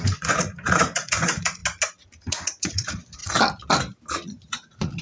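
Spaniel puppies scrambling on a wooden floor and knocking a white wire plant stand: a fast, irregular run of clicks and clatters, with puppy whining in the first couple of seconds.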